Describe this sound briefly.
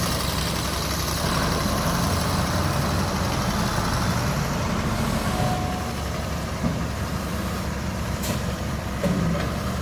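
Heavy vehicle engine running steadily.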